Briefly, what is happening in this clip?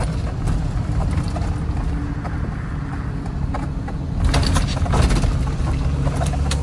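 Box truck driving, heard from inside the cab: steady engine hum and road noise.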